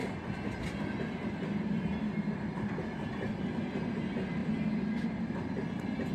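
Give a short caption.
Train of empty freight wagons rolling past close by: a steady rumble and clatter of steel wheels on the rails, with scattered sharp clicks.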